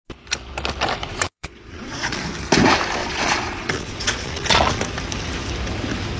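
Pool water splashing and gurgling as a vacuum hose is filled and pushed down into the pool, with a couple of sharper splashes about two and a half and four and a half seconds in.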